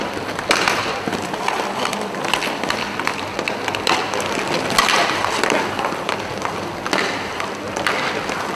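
Inline hockey skate wheels rolling on a plastic sport-court floor, a steady hiss, with scattered sharp clacks of sticks hitting the puck and each other.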